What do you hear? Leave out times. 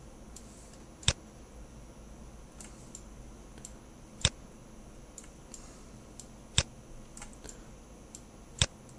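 Computer mouse button clicks.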